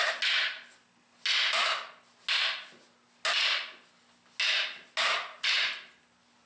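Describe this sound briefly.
Wooden fighting sticks clacking against each other as partners trade strikes in a double-stick drill.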